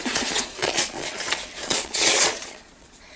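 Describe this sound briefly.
A cardboard collector's box and its plastic packaging being torn open by hand: an irregular run of ripping and crackling.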